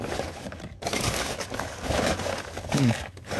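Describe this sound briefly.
Paper crinkling and rustling in irregular bursts as wrapped items are handled.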